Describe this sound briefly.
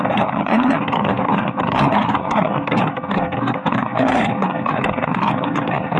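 Mountain bike riding a rough dirt trail, heard from a camera on board: a loud, constant rumble of tyres on loose dirt and stones with a rapid clatter of small knocks and rattles from the bumps.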